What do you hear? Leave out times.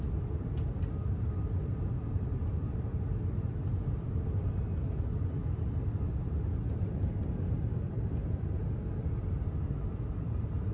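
Airbus A350 airliner cabin noise on the approach: a steady low rumble of engines and rushing air with no breaks.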